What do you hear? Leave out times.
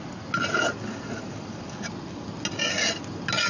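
Metal ladle stirring a metal cooking pot: irregular scrapes and clinks against the pot, some ringing briefly.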